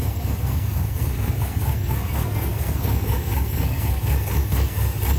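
Car engine running with a steady, low rumble.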